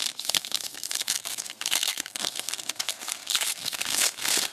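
Wrapper of a 2011 Elite Extra Edition baseball card pack being torn open and crumpled by hand: a dense, continuous run of crinkling and crackling.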